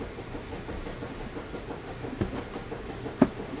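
Soft handling noise of a cardboard trading-card box and its sleeve: two light taps about a second apart in the second half, over a steady low background hum.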